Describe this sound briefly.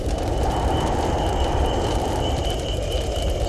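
Outdoor nature ambience: a steady low rush like wind.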